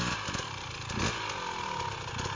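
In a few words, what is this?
dirt bike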